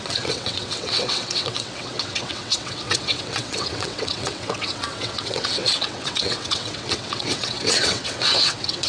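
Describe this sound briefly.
French bulldog licking and chewing ice cream from a cone: a steady, irregular run of small wet licking and smacking sounds.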